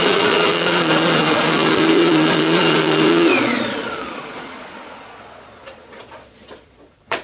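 Hoover Tempo Widepath bagged upright vacuum cleaner running steadily, then switched off a little under three and a half seconds in, its motor winding down with a falling whine to a stop. A few faint knocks follow, and one sharp click near the end.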